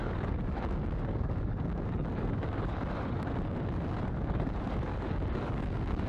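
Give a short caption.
Heavy, steady wind noise on the microphone of a camera riding on a moving motorcycle, with the motorcycle's engine running underneath at a constant pace.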